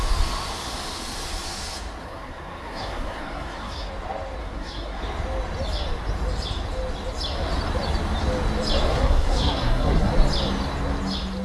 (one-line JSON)
{"title": "Trabia PA, Italia [hatoriyumi] - Treno Minuetto in transito ad alta velocità", "date": "2012-05-04 16:00:00", "description": "Stazione di Trabia. Treno in transito ad alta velocità.", "latitude": "38.00", "longitude": "13.66", "altitude": "19", "timezone": "Europe/Rome"}